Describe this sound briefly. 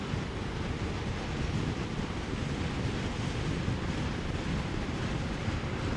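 Steady wind rushing over the microphone of a scooter moving at road speed, mixed with road noise.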